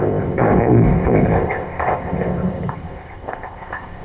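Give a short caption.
Stainless steel dog bowl clattering and scraping over the ground as a German Shepherd paws and knocks it about.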